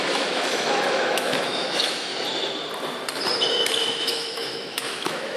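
Table tennis rally: the celluloid ball clicking off the bats and the table at an irregular pace, over the murmur of a large sports hall.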